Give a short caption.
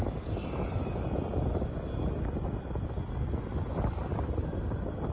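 Heavy wind buffeting the microphone on a moving open vehicle, a dense, gusting rumble mixed with road and traffic noise.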